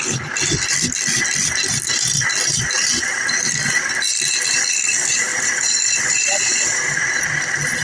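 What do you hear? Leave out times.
Wood lathe spinning a wooden blank under a hand-held chisel: a rattling, scraping cut over a steady high whine.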